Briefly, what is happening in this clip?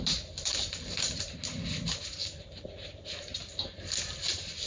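A sheet of drawing paper being handled and laid on a desk: rustling with quick sharp crackles.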